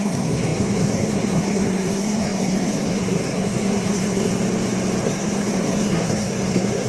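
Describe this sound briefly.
Maruti Gypsy's engine running steadily with a constant hum while the vehicle sits bogged in a mud pit.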